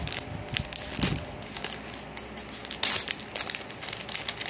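A squishy toy's packaging being ripped open by hand: crinkling and tearing of the wrapper, with a louder rip about three seconds in.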